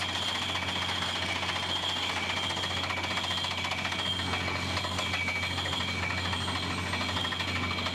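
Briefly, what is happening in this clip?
Water well drilling rig running steadily under load: engine and drilling machinery with a dense, rapid rattle and a steady high whine on top.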